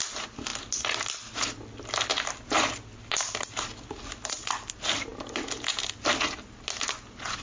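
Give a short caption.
Clear blue slime with micro beads being pressed, poked and stretched by hand, giving quick sticky pops and crackles as air bubbles burst.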